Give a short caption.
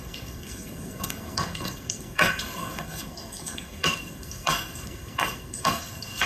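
Metal slotted spoon clinking against enamel dishes while a croquette is turned in flour and beaten egg: about eight sharp, irregular taps.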